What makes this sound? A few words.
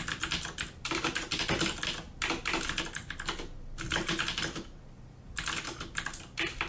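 computer keyboard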